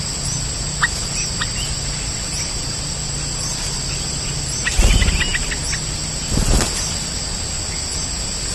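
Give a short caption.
Steady, faint high insect trilling.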